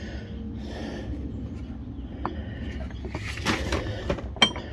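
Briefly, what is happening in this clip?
Metal nut drivers clinking against each other on a wooden bench as they are handled.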